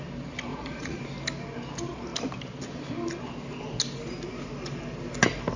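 Scattered sharp clicks of metal chopsticks against a stainless steel noodle bowl, a few irregular taps with the loudest about four seconds in and another near the end, over a steady low background hum.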